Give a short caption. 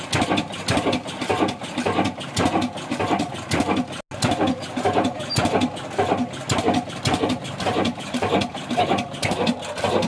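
Old 22/24 BHP stationary engine with a large flywheel running steadily, giving an even, regular beat.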